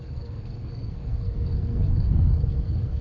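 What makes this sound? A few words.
light aircraft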